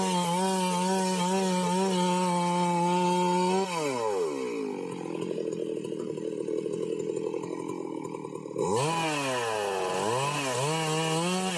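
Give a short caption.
Stihl MS 382 two-stroke chainsaw running at full throttle while ripping a log along its length.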